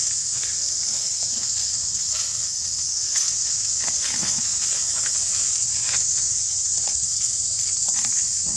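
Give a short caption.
Steady, high-pitched drone of insects in woodland, with faint scattered clicks and rustles.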